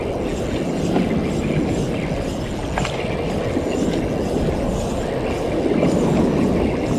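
Fishing reel being cranked steadily to bring in a hooked cabrilla, a continuous rough mechanical whirring, with one sharp click about two and a half seconds in.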